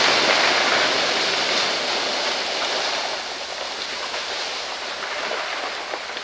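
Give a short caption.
Ocean surf washing in and draining back over rocks and pebbles.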